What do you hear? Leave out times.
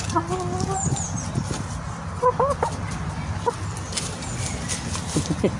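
Chickens clucking close by.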